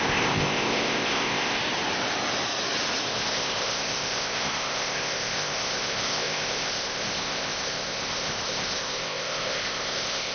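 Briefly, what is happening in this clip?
LMS Black Five steam locomotive No. 45212 passing close by with a loud, steady hiss of escaping steam.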